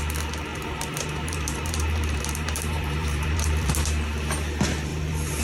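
Wood fire crackling inside a cast-iron wood stove: faint, irregular small pops and ticks, with two sharper cracks about four and five seconds in, over a steady low hum.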